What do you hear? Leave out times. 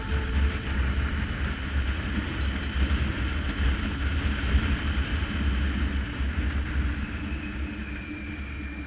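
Motorcycle on the move.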